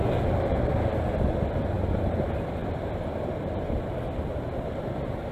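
Kawasaki Versys motorcycle running in slow traffic, its engine and road noise heard as a steady rush on the camera's microphone, easing off gradually as the bike slows.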